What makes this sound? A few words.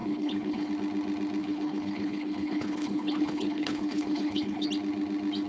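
chick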